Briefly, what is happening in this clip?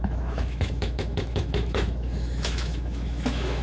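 Kitchenware clicking and tapping as shredded chicken is tipped and scraped into a pot of gumbo.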